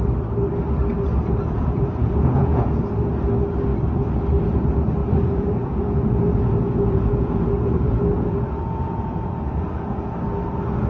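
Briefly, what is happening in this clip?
Inside a Kawasaki C151 metro train running along the track at speed: a steady rumble of wheels on rail, with a humming tone that fades in and out.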